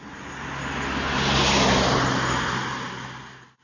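A road vehicle passing close by, its engine hum and tyre noise swelling to a peak about two seconds in and then fading away.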